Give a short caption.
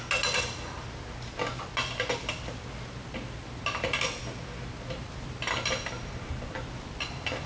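Hand wrench spinning a tachometer drive housing down its left-hand threads onto an aircraft engine's accessory case.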